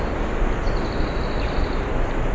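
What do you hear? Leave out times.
Steady outdoor background noise with faint, distant bird calls.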